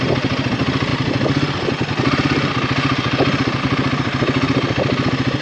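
Royal Enfield Himalayan 450's single-cylinder engine running at a steady pitch while the motorcycle is ridden along.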